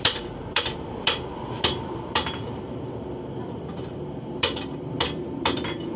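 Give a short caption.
Hammer blows on a red-hot steel blade on an anvil during hand forging.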